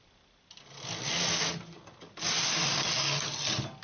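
Domestic flatbed knitting machine's carriage pushed across the needle bed to knit a row, a metallic sliding clatter in two stretches of about a second and a half each with a short break between.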